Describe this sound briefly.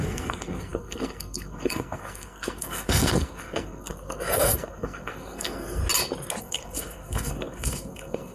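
A fork clinking and scraping against a ceramic salad bowl, with chewing of fresh cucumber-and-tomato salad, in scattered short taps and clicks.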